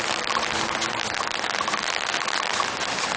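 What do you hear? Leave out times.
Light rain, a sprinkle, falling on an umbrella held just over the microphone: a dense, steady spatter of many small drops.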